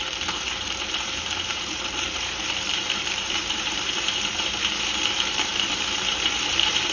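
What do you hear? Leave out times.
MOB mountain-bike rear hub freewheeling: the pawls ratchet in a continuous fast, high-pitched buzz.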